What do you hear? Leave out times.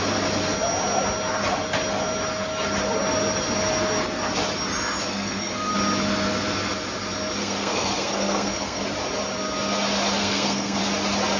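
Canister vacuum cleaner running steadily with a constant whine, its nozzle pushed across a hard floor, with a few light knocks.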